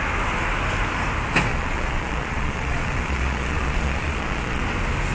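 Street ambience: steady road-traffic noise, with one brief click a little under one and a half seconds in.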